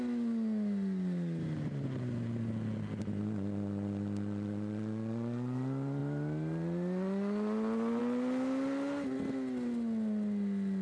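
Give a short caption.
Yamaha supersport motorcycle's inline-four engine heard on board, its pitch falling as the throttle is rolled off into bends and climbing again on the throttle out of them.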